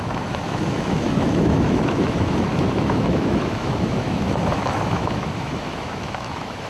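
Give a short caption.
Off-road vehicle driving fast on a gravel dirt track: rumbling tyre and engine noise with scattered small clicks and rattles, and wind buffeting the microphone.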